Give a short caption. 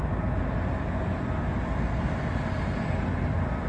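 Distant jet engines of a taxiing Airbus A330-300 running at idle.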